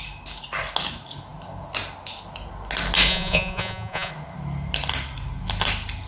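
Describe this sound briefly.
Whittling knife slicing thin shavings off a wood branch.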